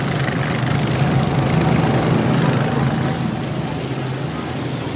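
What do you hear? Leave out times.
Several go-karts' small gasoline engines running together, a steady engine drone that rises and falls a little as the karts lap the track.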